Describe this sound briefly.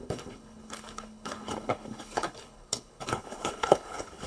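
Plastic packaging crinkling and rustling as a kit package is opened and its parts taken out.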